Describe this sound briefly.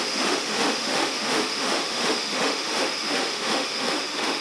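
A male riflebird (bird-of-paradise) displaying: a few rustles.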